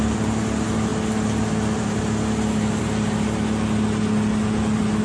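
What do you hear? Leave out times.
Jet ski engine running at a steady cruising speed, one constant drone with no change in pitch.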